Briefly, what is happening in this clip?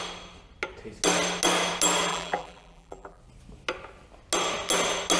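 Hand hammer striking a brass punch against the faceplate of a log splitter's hydraulic cylinder, driving the faceplate in to reach the C-clip behind it. About ten sharp metal strikes come in three groups of two, three and five. Each strike leaves a short metallic ring.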